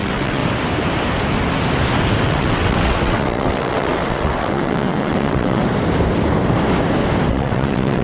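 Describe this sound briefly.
Whitewater rapids rushing around a kayak, heard close up through the boat's action camera with wind on the microphone.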